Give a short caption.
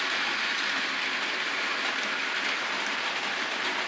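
HO scale model freight train rolling past on sectional track: a steady whirring of the locomotive motors and metal wheels on the rails.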